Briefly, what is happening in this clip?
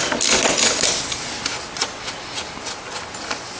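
Socket ratchet clicking as the rear brake caliper bolts are loosened and backed out. The clicks come in two quick runs.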